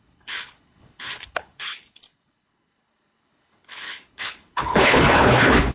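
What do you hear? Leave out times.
Overmax X-Hooligan RC car's electric motor and 4x4 drivetrain spinning the wheels in the air under throttle.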